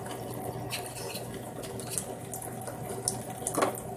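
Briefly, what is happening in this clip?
Water running and splashing in a toy kitchen sink as plastic toy dishes are washed, with light clicks of the dishes knocking together.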